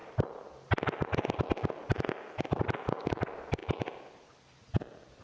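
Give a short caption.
Smartphone on-screen keyboard clicking as a phrase is typed: quick runs of key taps with short pauses between them.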